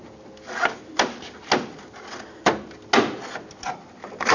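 Push clips on a Ford Flex grille's upper trim piece snapping loose one after another as an angled trim tool pries the piece off. A series of sharp plastic clicks and snaps, with a quick cluster of louder ones near the end.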